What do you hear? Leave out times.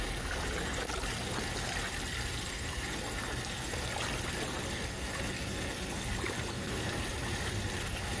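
Water trickling steadily in a koi pond, with occasional small splashes from koi feeding at the surface.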